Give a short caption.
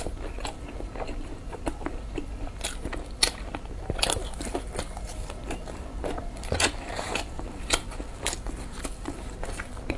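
Close-miked biting and chewing of fried flatbread, with irregular crunching and crackling clicks throughout.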